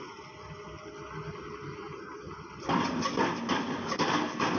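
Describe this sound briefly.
SANY SR155C rotary piling rig running, with steady machine tones under repeated metallic knocks and clanks from the rig.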